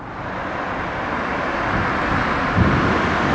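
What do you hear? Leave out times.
Road traffic: cars driving along the road.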